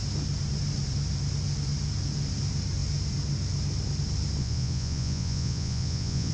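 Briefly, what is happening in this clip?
Motorboat under way at speed: the engine drones steadily under the rushing and churning of its wake.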